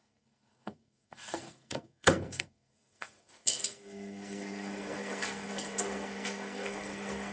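Zanussi Lindo300 washing machine during its rinse programme: a few short knocks, then a sharp clunk about three and a half seconds in, after which the machine runs with a steady, even hum.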